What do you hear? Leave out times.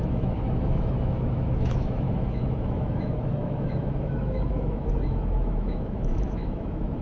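Volvo B7L single-deck bus heard from inside the passenger saloon while driving: steady engine and road rumble with a faint whine that drifts in pitch with speed.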